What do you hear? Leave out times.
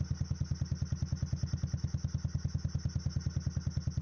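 Honda Forza Z big scooter's 249 cc single-cylinder four-stroke engine idling with a rapid, even pulsing exhaust beat through a twin stainless aftermarket muffler.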